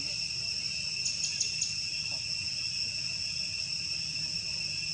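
Insects singing in a steady, continuous high-pitched drone at several pitches, with a quick run of four short high chirps about one and a half seconds in.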